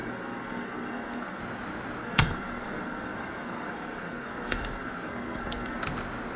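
A few separate computer keyboard key presses, sharp single clicks with the clearest about two and a half seconds in, made while entering Blender shortcuts and values, over a steady faint hum of room and computer noise.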